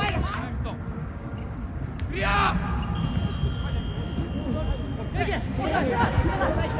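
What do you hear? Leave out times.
Footballers shouting and calling to each other across the pitch during play, with a few sharp thuds of the ball being kicked.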